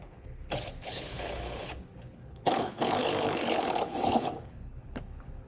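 Cordless drill/driver running in two bursts, one of about a second and one of about two seconds, backing out the 7 mm fasteners that hold the headlight.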